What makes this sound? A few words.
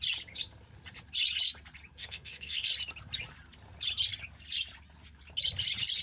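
budgerigar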